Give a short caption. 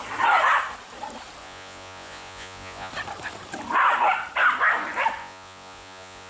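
A small dog whining in short high bursts.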